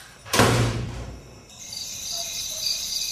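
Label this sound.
door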